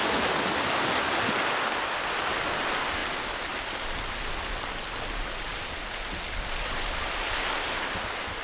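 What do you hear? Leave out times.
Ocean surf.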